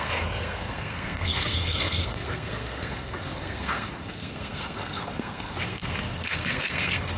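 Outdoor rural ambience with scattered animal calls and a few short, sharp clicks or knocks, the loudest a quick cluster about six and a half seconds in.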